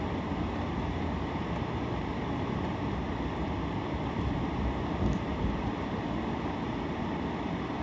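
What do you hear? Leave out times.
Steady road and tyre noise with engine hum, heard from inside a moving car's cabin.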